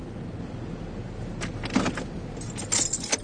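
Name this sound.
keys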